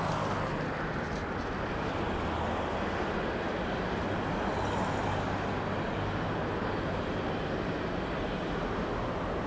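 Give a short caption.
Steady road traffic noise from cars driving along a multi-lane road, a continuous rumble with a few vehicles swelling louder as they pass.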